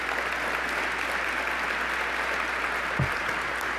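Audience applauding steadily, with a brief low thump about three seconds in and a few sharper, nearer claps near the end.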